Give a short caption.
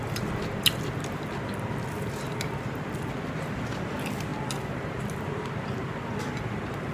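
A person chewing a mouthful of meat khichuri, heard as scattered sharp mouth clicks and smacks.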